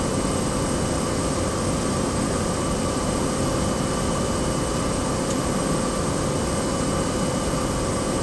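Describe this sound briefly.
Cessna 208 Grand Caravan's Pratt & Whitney PT6A turboprop engine and propeller heard from inside the cabin: a loud, steady drone with a constant whine through it, held at even power on the landing approach.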